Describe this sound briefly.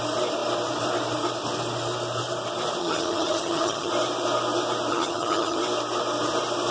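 Electric floor buffer running steadily, stripping old finish and paint off a floor.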